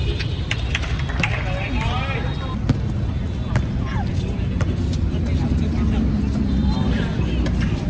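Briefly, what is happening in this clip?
Outdoor basketball game: shouts and chatter from players and spectators, with a few short knocks of the ball and feet on the concrete court, over a steady low rumble.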